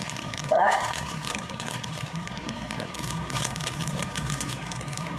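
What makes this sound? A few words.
dog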